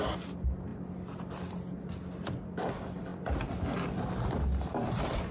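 Tissue paper and wrapping rustling in a cardboard shipping box as packed items are handled and one is lifted out, in irregular bursts with a soft knock about half a second in.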